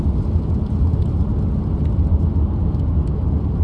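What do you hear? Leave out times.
Steady low road noise of a car driving along a highway, heard from inside the cabin: tyre and engine rumble.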